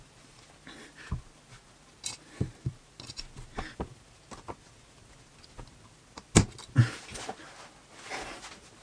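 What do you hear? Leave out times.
Small plastic LEGO pieces clicking and tapping irregularly as they are pressed together with a hand-held stick, with a few short stretches of rustling as pieces and hands slide over the paper.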